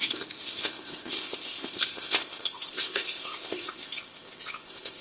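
Wet, sticky squelches and many short irregular clicks of raw liver being handled and pulled apart by gloved hands.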